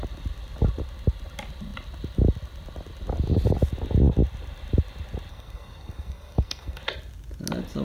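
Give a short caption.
Irregular low thumps and knocks from hands handling a Baofeng handheld radio and its coax, with a few small clicks.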